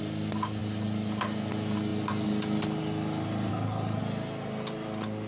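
Socket wrench on a truck's oil pan drain plug as the tight plug is worked loose, giving a few sharp metal clicks at uneven intervals. A steady low hum runs underneath.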